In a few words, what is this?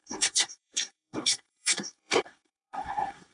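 wrench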